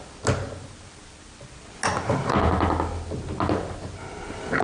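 A wrench clicking and knocking on the nut of a slide-out cable adjustment bracket as the cable is adjusted: one sharp click about half a second in, then a cluster of clicks and knocks in the second half and more sharp clicks near the end.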